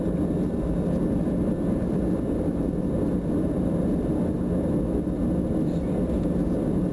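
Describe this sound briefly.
Jet airliner cabin noise while taxiing: a steady low rumble of the engines at taxi power.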